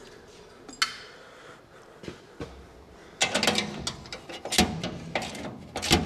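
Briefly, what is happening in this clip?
Hand wrench work on the Power Wagon's fender bolts: a few separate metal clicks.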